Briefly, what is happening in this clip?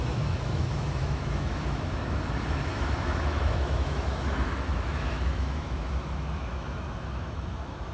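Boeing 737-800's two CFM56-7B turbofans running at low taxi thrust as the airliner turns onto the runway.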